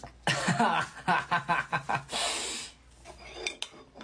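Spoon clinking and scraping inside a ceramic mug in a quick run of knocks, followed by a short hiss.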